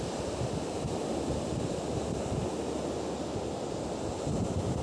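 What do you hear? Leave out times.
Surf breaking and washing up a sandy beach in a steady rush.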